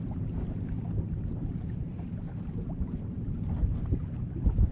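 Wind buffeting the microphone in a steady low rumble, with choppy river water lapping against the boat's hull and a louder gust near the end.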